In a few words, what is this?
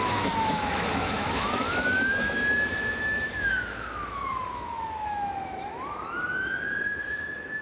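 siren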